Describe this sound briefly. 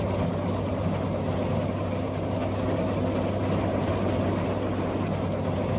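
Massey Ferguson 520 Super II combine harvester running while cutting wheat.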